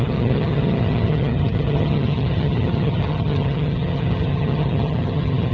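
Outrigger boat's engine running steadily under way, a constant low drone with the wash of choppy sea water and wind over it.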